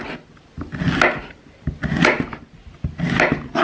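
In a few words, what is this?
knife chopping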